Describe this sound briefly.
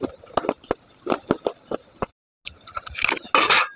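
Close-up crunching and crackling of a person chewing brittle pieces of a fired clay cup.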